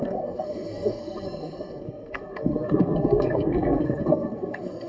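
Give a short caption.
Scuba diver breathing through a regulator underwater.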